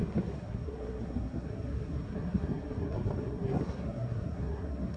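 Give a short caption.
Mercedes-Benz city bus running along a street, heard from inside the cabin.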